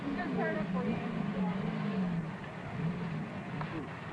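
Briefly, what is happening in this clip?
Lifted GMC pickup's engine revving hard as it drives through a mud pit, its pitch rising and falling again and again.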